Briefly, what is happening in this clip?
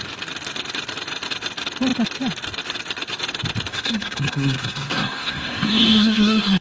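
Small electric motor of a toy borewell drilling rig spinning its drill rod into dry soil.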